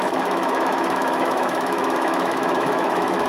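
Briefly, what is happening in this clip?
Steady mechanical whirring and clatter of a small motor-driven mechanism running evenly.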